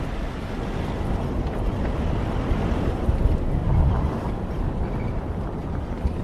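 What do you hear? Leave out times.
Car driving on a rough dirt road: steady rumble of tyres and engine with wind buffeting the microphone.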